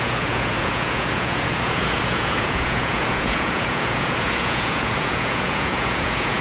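Steady rushing hiss of an approaching night thunderstorm, unbroken and with no thunder.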